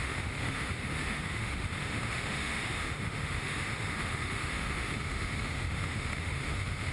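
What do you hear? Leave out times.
Piper Cub's engine and propeller running steadily at high power, heard inside the cockpit, with air rushing through the open cabin.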